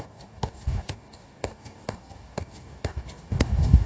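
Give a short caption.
A soccer ball being juggled.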